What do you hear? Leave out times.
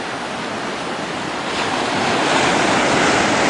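Small waves breaking and washing up a shallow beach.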